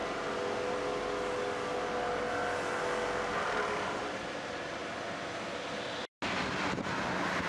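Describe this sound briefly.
Hamm HD 150 tandem asphalt roller's diesel engine running steadily as it works, with a whine that comes and goes.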